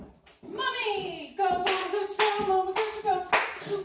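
A person's voice singing in drawn-out notes, starting just under a second in, with sharp noisy bursts about every half second.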